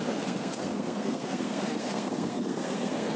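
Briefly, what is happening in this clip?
Sea water washing over rocks at the shoreline, a steady rushing sound.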